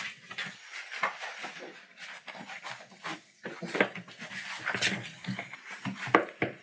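Litter of four-week-old collie puppies play-wrestling: an irregular run of short scuffles and small puppy noises.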